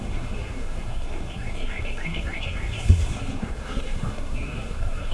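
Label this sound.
turkey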